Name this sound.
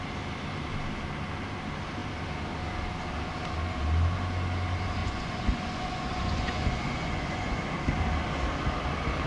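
hum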